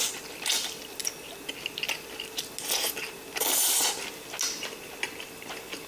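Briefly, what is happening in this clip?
Close-up eating: a person biting and chewing mouthfuls of a rice bowl.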